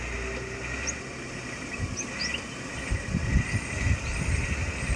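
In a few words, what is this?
truck engine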